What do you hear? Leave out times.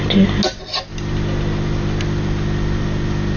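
Soft rustling and small clicks of tissue paper being handled and pulled from a small plastic shipping vial.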